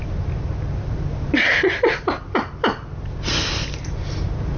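A woman's short embarrassed laugh, about five quick falling 'ha' pulses, followed by a breathy exhale, over a steady low room hum.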